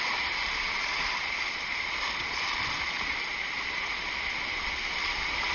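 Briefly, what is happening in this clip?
Steady rush of whitewater as a kayak runs through the rapids and wave trains of a flood-high river, with a few light knocks.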